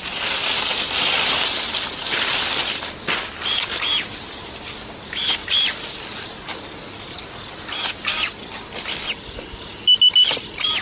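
Portable electric pruning shears cutting apple water sprouts: several short motor whirs with a snip, among leaves rustling against the branches. Three short high beeps come near the end.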